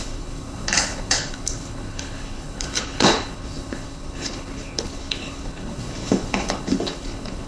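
Packaging being handled: a hand rummages in a cardboard shipping box and turns a boxed item over, with scattered light clicks and rustles and one sharp knock about three seconds in. A faint steady hum runs underneath.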